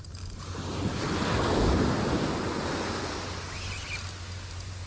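Surf breaking on a pebble beach: a wave builds to its loudest about two seconds in and then washes back out, with wind rumbling on the microphone.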